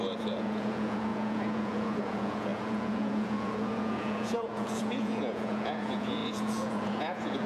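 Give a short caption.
A man talking in conversation, over a steady low hum.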